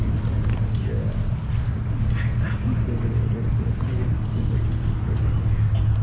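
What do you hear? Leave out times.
Outdoor crowd ambience: indistinct distant talking over a steady low hum, with a crow cawing.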